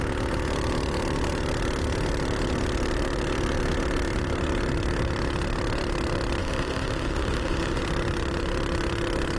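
Harbor Freight Predator 212cc single-cylinder four-stroke engine on a Baja mini bike running flat out on a top-speed run, its pitch held steady at high revs. Heavy wind rumble on the microphone from riding at speed.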